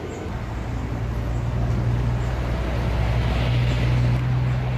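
Low, steady engine rumble, as of a passing motor vehicle, growing louder toward the middle and staying strong to the end.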